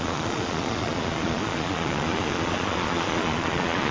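Steady city street ambience: an even, unbroken wash of traffic noise.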